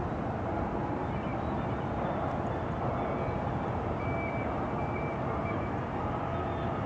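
Calm harbour ambience: a steady, distant low rumble, with a few faint high chirps around the middle.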